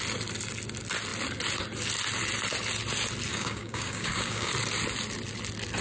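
Bubble wrap crinkling and rustling as it is handled and unwrapped, with a few sharp snaps along the way.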